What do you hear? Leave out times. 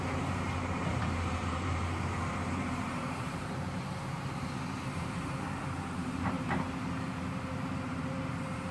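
Hyundai crawler excavator's diesel engine running steadily under working load.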